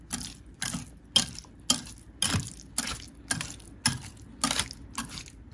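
Wire whisk mashing and stirring crumbled tofu in a ceramic bowl: a steady rhythm of about two strokes a second, each with a short click of the metal tines against the bowl and a wet squish.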